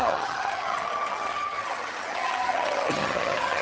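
Wrestling arena crowd cheering and shouting during a pin attempt, with a single thud about three seconds in.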